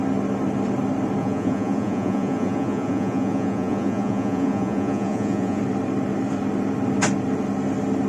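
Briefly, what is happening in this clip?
Hot air rework station's blower running steadily, a whirring hum with a low tone, as it heats the board to reflow solder.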